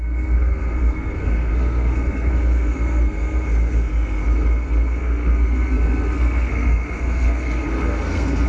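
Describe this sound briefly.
A Diamond DA40's propeller engine drones inside the cabin while taxiing, a steady sound with a strong low rumble.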